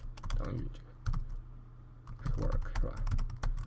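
Computer keyboard typing: clusters of quick keystrokes, busiest in the second half.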